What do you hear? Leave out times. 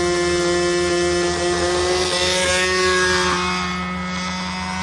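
PA 75 two-stroke glow engine on an SV-11 control-line stunt model running steadily at a high pitch as the plane takes off and circles.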